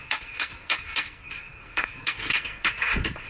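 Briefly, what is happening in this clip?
Sharp metal clinks and taps, about a dozen at uneven intervals, as hand tools and parts knock against a truck differential carrier during reassembly.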